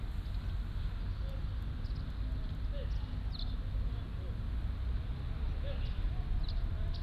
福澳港, Nangan Township - In the playground
In the playground